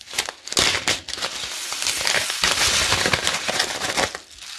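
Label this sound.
plastic bag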